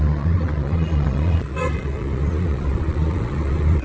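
A short vehicle horn toot just under two seconds in, over a steady low rumble.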